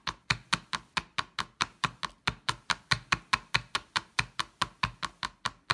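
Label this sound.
chocolate mould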